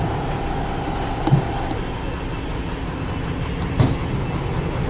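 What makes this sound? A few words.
food processor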